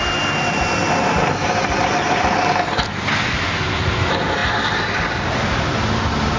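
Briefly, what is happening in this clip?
Cordless drill with a step bit cutting a 5/8-inch hole through thin sheet-metal spiral duct.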